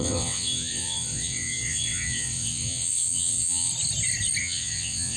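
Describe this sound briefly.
Insects shrilling in a steady high-pitched drone, with scattered short bird chirps over it.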